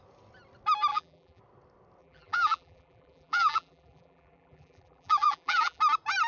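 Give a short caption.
Geese honking: short, loud, high-pitched honks, some single and some in quick runs.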